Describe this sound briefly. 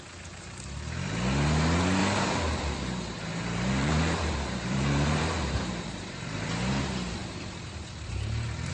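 Off-road 4x4's engine ticking over.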